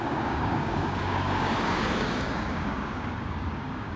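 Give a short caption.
A stream of motor vehicles, among them cars, a motorcycle and a van, driving past one after another. Each engine grows louder as it nears and fades away.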